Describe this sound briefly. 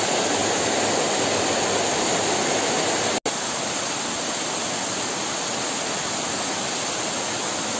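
Waterfall cascading over boulders: a steady rush of falling water.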